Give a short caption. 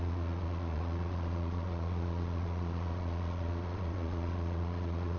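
Cessna 162 Skycatcher's four-cylinder Continental O-200 engine and propeller at full takeoff power, heard from inside the cockpit. It is a loud, steady drone that holds through the takeoff roll, liftoff and initial climb.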